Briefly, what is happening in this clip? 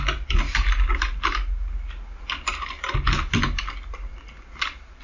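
Typing on a computer keyboard: short runs of keystrokes with brief pauses between them, entering an SQL query.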